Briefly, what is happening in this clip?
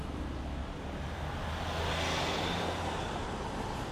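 Street traffic noise: a steady rumble of vehicles on the road.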